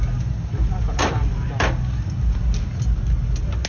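Busy outdoor street-market ambience: a steady low rumble with faint background chatter, and two sharp clacks, one a little over a second in and one near two seconds.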